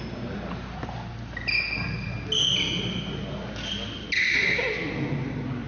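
Sneaker soles squeaking on a badminton court mat: several short, high squeaks, one sharper and louder about four seconds in, over the low murmur of a crowd in a large hall.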